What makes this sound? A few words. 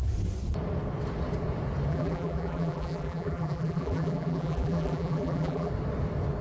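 bus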